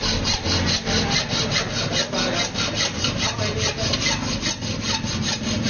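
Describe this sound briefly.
Hacksaw cutting through the metal steerer tube of an old BMX fork in quick, even back-and-forth strokes.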